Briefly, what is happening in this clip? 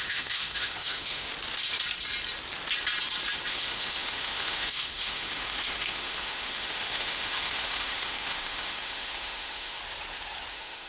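A large flock of pigeons released from a transport truck's crates.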